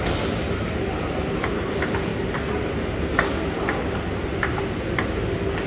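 Table tennis ball clicking back and forth in a rally, a quick run of sharp ticks from paddles and table, about three a second, the loudest about three and a half seconds in. A steady low hum of the hall runs underneath.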